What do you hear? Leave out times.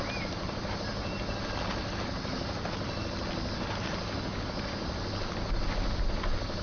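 A steady machine hum runs throughout, over light rustling and crinkling of paper burger wrappers being handled.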